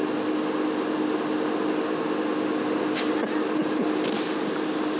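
Car engine idling with a steady hum near the exhaust. A few brief sharp sounds with a quick falling pitch come about three seconds in.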